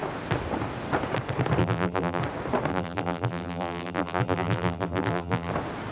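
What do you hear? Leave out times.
Fireworks salute: many shells bursting together in a dense run of bangs and crackles over a constant low rumble, heard through a television broadcast.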